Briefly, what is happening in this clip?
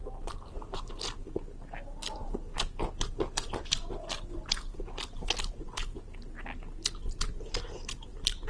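Close-miked chewing and biting of a braised lamb leg: wet mouth clicks, smacks and tearing bites of meat, coming in quick irregular bursts.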